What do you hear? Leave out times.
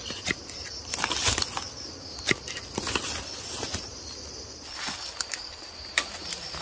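Steady high-pitched insect trilling, with scattered sharp clicks, snaps and rustling over it.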